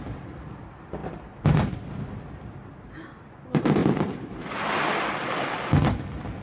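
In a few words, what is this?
fireworks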